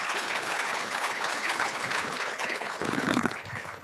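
An audience applauding, a dense patter of many hands that thins out near the end. A low, muffled rumble comes in about three seconds in.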